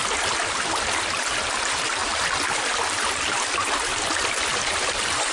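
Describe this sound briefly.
Steady rushing and babbling of flowing stream water, with a few brief high chirps now and then.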